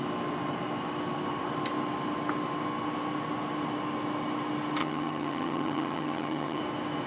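Hydraulic system of a CCI Citron surface grinder running steadily after being switched on: an even hum with a steady whine, and a few faint clicks.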